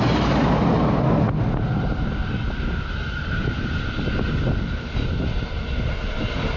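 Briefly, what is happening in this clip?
Malabar passenger train, hauled by a diesel-electric locomotive, approaching and passing close by at speed.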